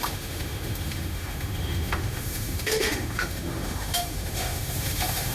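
Metal ladle stirring chilli chicken pieces in gravy in a wok over the stove, with a steady sizzle. The ladle clinks against the pan several times, loudest about two and a half seconds in.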